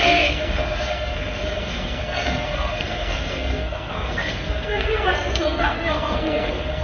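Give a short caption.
Restaurant room noise: indistinct voices of other diners chatting over a steady low rumble and hum.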